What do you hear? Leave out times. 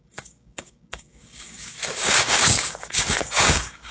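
Phone handling noise and footsteps on a concrete floor.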